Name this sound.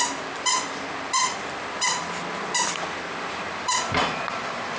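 squeaky toy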